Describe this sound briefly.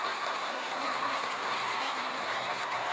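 O scale model passenger train, a Lobaugh Union Pacific FEF 4-8-4 pulling Walthers cars, running steadily on the layout track. Its metal wheels give a continuous rolling rumble, clicking over the rail joints.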